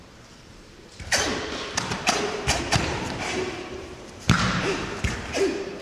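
Thuds and sharp snaps from a karate competitor's stamps and strikes on the mat, in two clusters: one starting about one and a half seconds in, and the loudest about four and a half seconds in.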